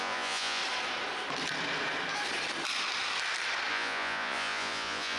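Ice hockey game sound in a rink: a steady wash of noise with occasional sharp knocks from sticks and puck, and voices calling.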